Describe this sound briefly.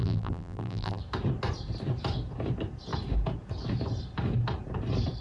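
Plastic runners and hooks clicking and rattling on a curtain rail as they are handled, in scattered light taps.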